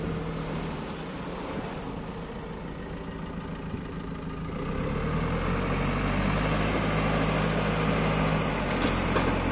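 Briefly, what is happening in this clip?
A JCB 3CX Super backhoe loader's four-cylinder diesel engine running as the machine is driven and worked, its engine speed rising and falling.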